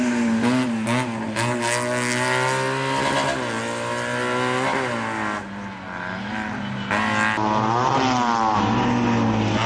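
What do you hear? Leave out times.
Racing Fiat 500's engine driven hard, revving up and dropping back again and again as the car accelerates and lifts off.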